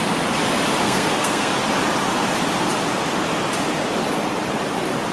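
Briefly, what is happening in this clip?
Steady hiss of falling rain, with a few faint ticks of drops.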